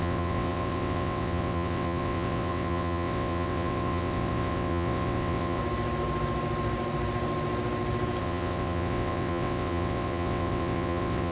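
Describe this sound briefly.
Electric stand mixer running steadily, beating pound cake batter: a constant motor whine over a steady hum.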